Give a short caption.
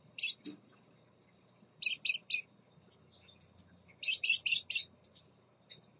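Scarlet-chested parakeets chirping.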